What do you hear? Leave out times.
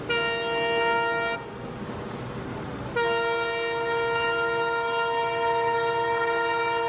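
Indian Railways locomotive air horn sounding on an approaching express train: three short blasts.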